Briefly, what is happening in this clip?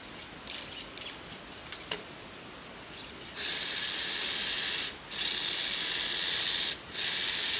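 Light clicks and taps of a plastic RC car chassis being handled.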